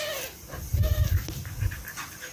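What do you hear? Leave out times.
Dogs play-fighting: three short, whiny yips that rise and fall in pitch.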